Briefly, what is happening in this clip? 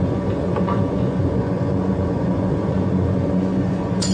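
Oilon oil burner running with a steady hum.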